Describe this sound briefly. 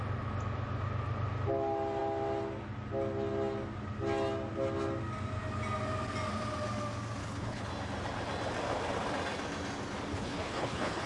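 Approaching CP diesel freight train.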